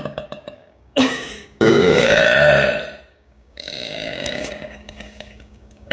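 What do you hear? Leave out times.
A woman burping deliberately, five burps one after another with short gaps.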